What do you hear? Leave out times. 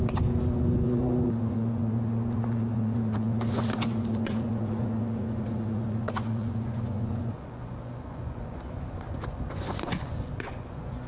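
A softball pitching session.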